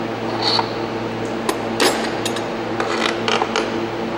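Scattered clicks and clinks of a metal bearing installation press being handled and taken off a bicycle bottom bracket shell after pressing in a BB30 bearing, the sharpest about one and a half seconds in and near the end, over a faint steady hum.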